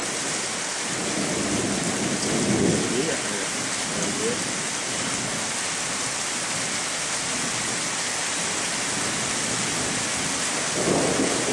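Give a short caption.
Steady heavy rain of a night thunderstorm, with rolls of thunder rumbling over it.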